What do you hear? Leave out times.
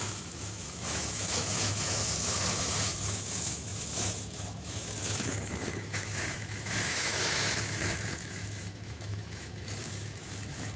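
Crinkling and rustling of a disposable plastic gown as the wearer moves, with scattered sharp knocks and clatters.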